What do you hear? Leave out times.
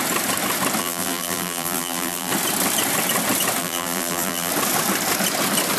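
28-inch IHC wooden threshing machine running, turned by a long flat drive belt from an engine, with a steady rhythmic chugging and mechanical clatter.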